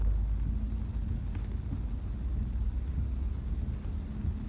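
Car driving on a wet road, heard from inside the cabin: a steady low engine and road rumble.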